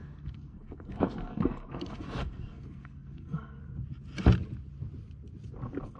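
A boat motor runs with a steady low hum while several sharp knocks sound on the boat, the loudest about four seconds in.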